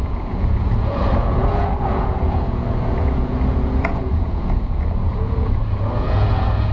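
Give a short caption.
Alfa Romeo Giulia Quadrifoglio's twin-turbo V6 heard from inside the cabin, driven hard on track, its pitch climbing and dropping repeatedly with gear changes over a steady low road rumble.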